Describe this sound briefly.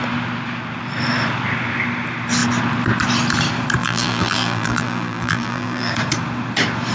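Typing on a computer keyboard.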